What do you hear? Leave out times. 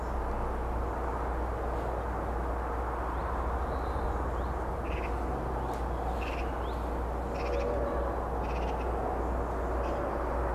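Outdoor ambience of birds calling over a steady low rumble.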